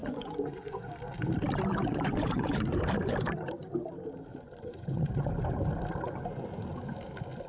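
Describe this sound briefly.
Scuba diver breathing underwater through a regulator.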